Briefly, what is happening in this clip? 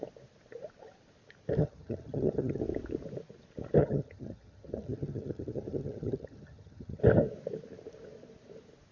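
Muffled underwater rumbling from a submerged camera.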